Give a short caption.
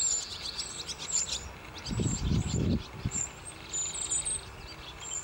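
Small birds chirping and twittering over and over.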